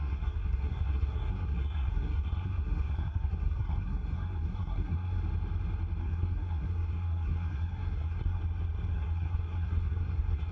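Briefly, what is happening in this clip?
A vehicle driving at steady cruising speed on an open highway: a constant low rumble of road and engine noise with a steady hum over it, unchanging throughout.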